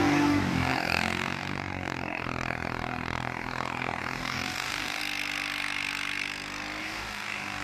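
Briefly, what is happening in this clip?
Honda Rubicon 520's single-cylinder engine working hard as the tracked ATV ploughs through deep snow, its pitch rising and falling with the throttle.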